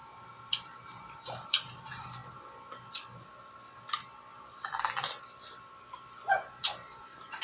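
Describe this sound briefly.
Sweet corn on the cob being bitten and chewed close to the microphone: irregular crisp crunches and wet mouth clicks as kernels are pulled off the cob.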